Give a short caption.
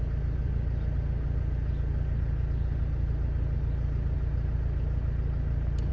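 A vehicle engine idling, a steady low rumble throughout.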